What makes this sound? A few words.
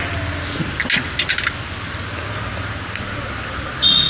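eating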